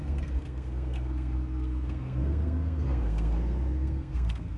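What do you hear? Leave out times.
Jeep CJ5 engine running at low revs while crawling over creek rocks, its pitch rising and falling as the throttle changes.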